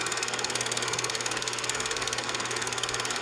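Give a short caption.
Film projector running: a steady motor hum and whir that stays the same across the picture's cuts.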